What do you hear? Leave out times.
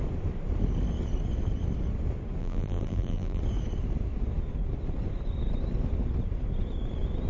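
Wind rushing over the microphone on a moving motorcycle, over the steady drone of a Hero Xpulse 200 4V's single-cylinder engine at cruising speed. Faint wavering high whines come and go.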